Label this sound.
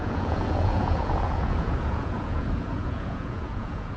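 outdoor ambience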